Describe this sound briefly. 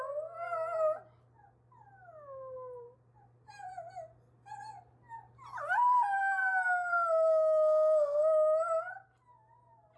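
Small poodle-type dog howling along with a recording of its own howling played from a tablet.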